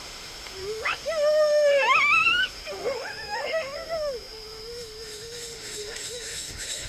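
Coyote howling: a quick rising yelp about half a second in, then a loud howl that climbs in pitch, a cluster of overlapping wavering yips and howls, and a fainter, lower wavering howl that trails on.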